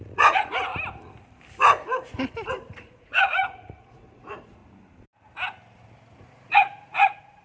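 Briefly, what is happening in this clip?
Dogs barking in a standoff between stray desi dogs and a Rottweiler.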